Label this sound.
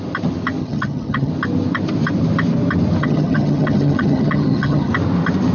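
turn signal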